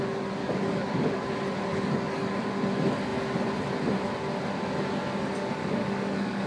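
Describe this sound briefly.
A JR 115 series electric train running along the line, heard from inside the passenger car.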